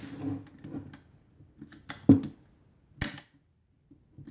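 Compur leaf shutter of a KW Etui folding camera being set to 1/50 s, then cocked and fired. A rub of handling near the start, then a few sharp mechanical clicks, the loudest about two seconds in. At this fast speed the shutter still works.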